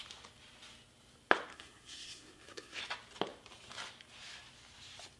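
Large foam-board cutout being flipped over and laid on a cutting mat: light scraping and rustling, with a sharp tap about a second in and a softer knock about two seconds later.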